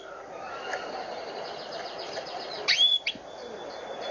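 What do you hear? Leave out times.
Caged canaries calling.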